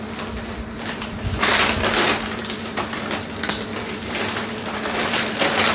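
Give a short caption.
Plastic courier mailer bag and clear plastic wrapping crinkling and rustling in irregular bursts as a parcel is cut open with scissors and unpacked by hand.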